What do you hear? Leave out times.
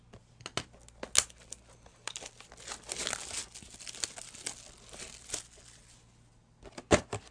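Foil wrapper of a 2020 Panini Elements football card pack being torn open and crinkled by hand, in several bursts of crackling with a few sharp clicks from the cards being handled.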